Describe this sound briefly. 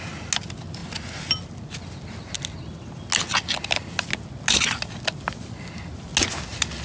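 Hammer tapping a punch against the old front axle knuckle seal of a Kubota L3830 to collapse it for removal.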